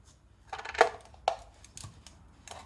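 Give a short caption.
Wooden-soled clogs stamping on and crushing an empty tin food can on concrete: sharp metallic crunches and clanks at uneven intervals as the can buckles flat, a few of them much louder than the rest.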